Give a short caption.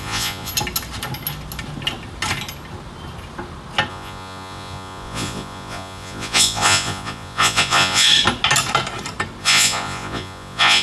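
Steel bolts and washers clinking against the steel frame of a belt grinder as they are fitted by hand.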